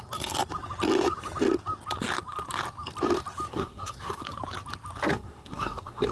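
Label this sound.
chewing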